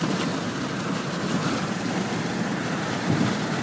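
Steady low rumble of a moving car's road and engine noise, heard from inside the cargo area, swelling briefly about three seconds in.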